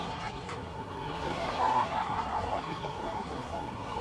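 Small waves washing on a sandy shoreline with wind on the microphone, and a brief voice-like sound about two seconds in.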